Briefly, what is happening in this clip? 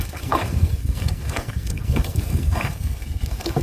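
Outdoor scene from a small boat on water: wind rumbling on the microphone, with irregular knocks and water sounds from the boat and net handling.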